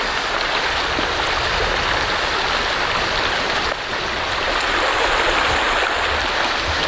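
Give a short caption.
Shallow river rushing steadily over stones, heard close from a log footbridge.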